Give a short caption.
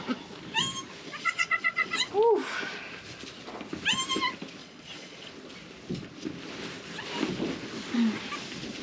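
Newborn goat kids bleating.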